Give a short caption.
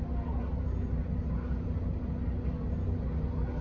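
Mercedes-Benz O405NH city bus heard from inside the cabin.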